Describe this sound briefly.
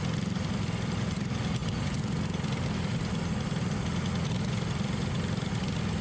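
Briggs & Stratton LO206 four-stroke single-cylinder kart engine idling steadily, with other karts idling close by.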